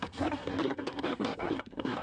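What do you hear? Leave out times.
Plastic oil catch can and its rubber hoses being handled and worked into a tight engine bay.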